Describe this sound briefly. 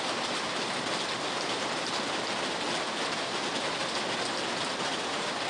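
Rain falling steadily, an even hiss with no breaks or separate events.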